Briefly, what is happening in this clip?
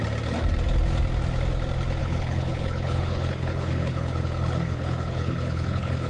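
Front-loader tractor's engine running steadily under light load as it slowly pushes a rolling truck chassis toward a trailer.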